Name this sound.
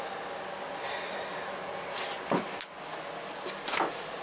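floor hatch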